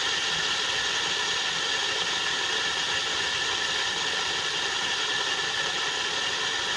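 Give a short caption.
Three-armed fidget spinner whirring steadily on its centre bearing, growing gradually quieter as it spins.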